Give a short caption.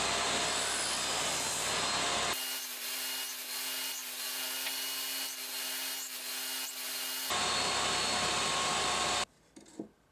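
Compact table saw running and cutting through softwood boards, a loud steady whine in several spliced takes.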